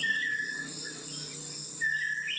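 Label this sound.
insects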